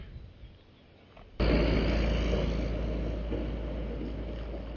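Wind buffeting a helmet-mounted GoPro's microphone: a loud low rumble with hiss that starts suddenly about one and a half seconds in and slowly eases off.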